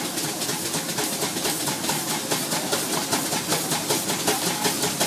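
Steam traction engine working hard under belt load on a brake, its exhaust chuffing in a rapid, even beat.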